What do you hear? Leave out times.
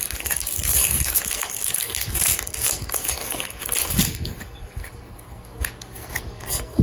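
Foil wrapper of a Pokémon trading-card booster pack being torn open and crinkled by hand.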